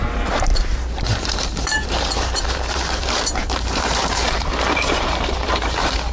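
Rustling and crinkling of a fabric gear bag being handled, with many small clicks and knocks of equipment being moved, over a low steady hum.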